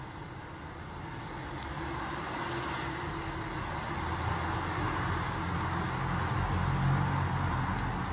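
Street traffic noise, with a road vehicle's low rumble growing louder through the middle and strongest near the end.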